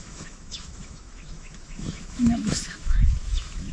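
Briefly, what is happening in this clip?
Cloth rustling and crackling as a blanket is lifted and handled.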